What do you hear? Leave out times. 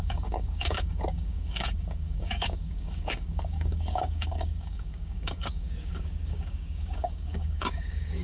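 Dogs gnawing beef neck bones.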